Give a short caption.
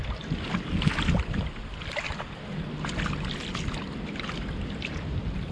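Hands and bare feet squelching and splashing in shallow water over soft mud, with scattered small clicks and crackles, and wind gusts rumbling on the microphone now and then.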